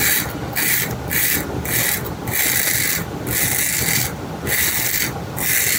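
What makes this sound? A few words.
razor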